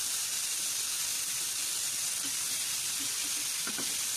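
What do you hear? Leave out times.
Longganisa sausages and garlic cloves sizzling steadily in hot oil in a frying pan, with a couple of faint light knocks.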